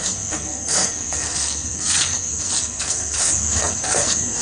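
Steady high-pitched chirring like a cricket, with a few faint, irregular clicks over it.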